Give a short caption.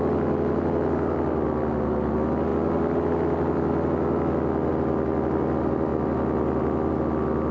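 Paramotor engine and propeller running steadily.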